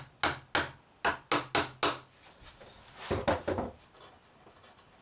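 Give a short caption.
A small hammer tapping a chisel to score the outline of a hinge recess in a hardwood cabinet frame.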